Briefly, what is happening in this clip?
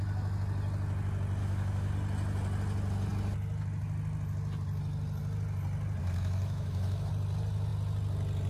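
Komatsu D20 small crawler bulldozer's diesel engine running steadily as it pushes and spreads a load of dirt.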